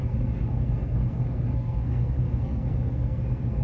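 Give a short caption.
1999 Hampton Bay Tiffany Sonoma ceiling fan running on its low speed: a steady low hum with even air noise.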